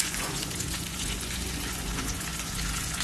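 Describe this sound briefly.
Pork carnitas and tortillas frying and sizzling in the rendered pork fat of a frying pan, while the tortillas are turned with metal tongs; a few sharp clicks of the tongs against the pan stand out over the sizzle.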